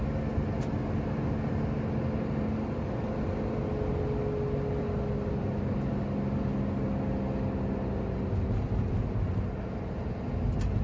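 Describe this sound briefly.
Toyota Coaster minibus cruising at highway speed, heard from inside the cabin: a steady engine drone over road and tyre noise, with a few faint ticks.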